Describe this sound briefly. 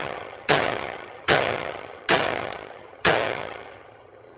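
Remington 1100 semi-automatic 20-gauge shotgun firing slugs.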